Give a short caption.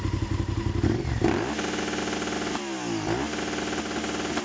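Adventure-touring motorcycle engine running steadily at idle.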